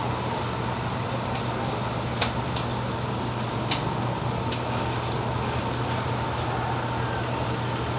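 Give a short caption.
Steady hum of electric fans in a barbershop, with a faint steady tone. Over it come about a dozen light, irregular clicks and snips from a barber's hand tools working at a client's head.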